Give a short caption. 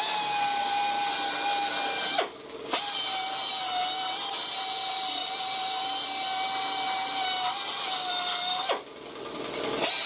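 Drill spinning a wire wheel against fresh flux-core weld seams on a sheet-metal patch panel, cleaning the slag off: a steady motor whine that stops briefly a few times.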